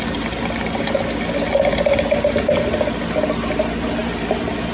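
Nitro Pepsi, a nitrogen-infused cola, poured straight down from a can into a glass, splashing steadily as it foams up, with a run of louder splashes about two seconds in.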